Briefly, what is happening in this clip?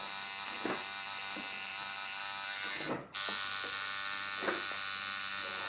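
Electric tattoo machine buzzing steadily while its needle works ink into skin.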